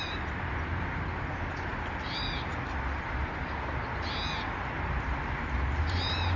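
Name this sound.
animal call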